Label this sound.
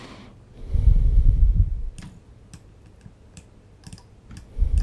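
computer mouse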